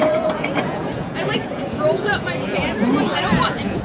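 Background chatter of several people's voices talking and calling out at once, none of it clear speech, with a few short sharp knocks or claps among it.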